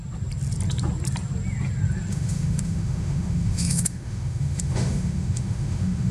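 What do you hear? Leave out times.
Macaque tearing and biting into a sugar cane stalk.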